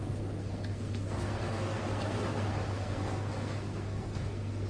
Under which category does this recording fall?
Soundscapes > Urban